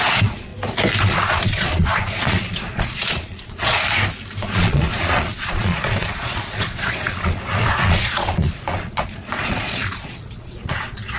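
A bare hand mixing a thick icing-sugar glaze in a bowl, making faint, irregular wet smacks and squelches as it works the glaze around.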